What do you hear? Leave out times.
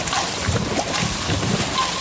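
Dragon boat paddles digging into and splashing through the water, with repeated sharp splashes over a steady wash. There is gusty wind noise on the microphone.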